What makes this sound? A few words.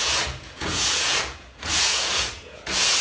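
brush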